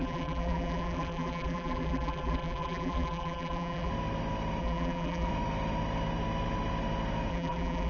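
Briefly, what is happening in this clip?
John Deere 2032R compact tractor's three-cylinder diesel running under steady load, driving a front-mounted 60-inch snow blower that is throwing snow. There is a constant engine drone.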